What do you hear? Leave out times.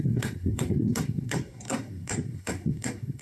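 Hammer nailing wooden roof boards.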